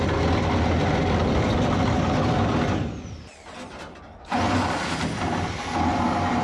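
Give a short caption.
A power cut-off wheel cutting through the old Charger body's sheet steel in three long passes with short pauses between them.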